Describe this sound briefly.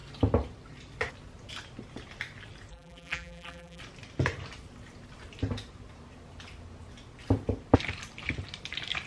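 Seasoned raw chicken thighs being tossed with tongs in a glass baking dish.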